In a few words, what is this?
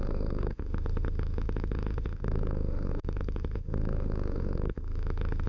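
cat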